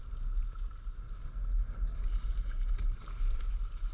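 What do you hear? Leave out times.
Sea water sloshing and lapping around a small board afloat on the open sea, over a constant low wind rumble on the microphone.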